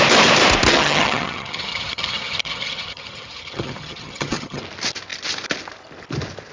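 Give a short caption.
Gunfire.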